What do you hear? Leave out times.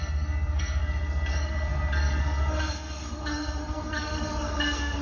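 Freight train approaching and passing.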